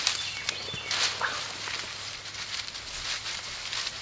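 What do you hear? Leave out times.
Dry, straw-like grass stalks rustling and crackling under hands as they are spread and pressed down over a shelter's grass roof.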